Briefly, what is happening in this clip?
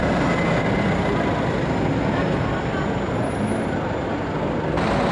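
Diesel buses running through a busy town street amid traffic noise.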